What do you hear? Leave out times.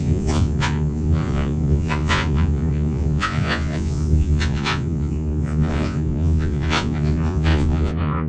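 Dry tea biscuits clicking and tapping as they are set down one by one on a metal baking tray, over a steady low rumble.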